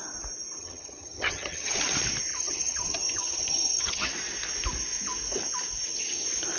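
Steady high-pitched insect drone, with a few faint clicks and short falling chirps over it.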